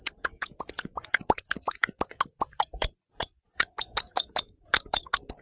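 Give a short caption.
Mouth sounds: rapid, irregular wet clicks and pops from the lips and tongue, over a steady high hiss.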